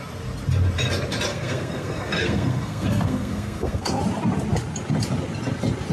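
Irregular metal clanks and knocks from a steel axle shaft being set into a lathe chuck and the chuck jaws being tightened around it, starting about half a second in.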